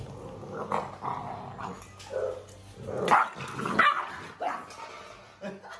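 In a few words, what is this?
dog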